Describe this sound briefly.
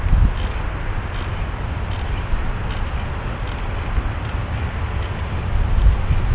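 Uneven low rumble of wind on the microphone outdoors, with no clear buzz from the tiny pager motors of the solar vibrobots.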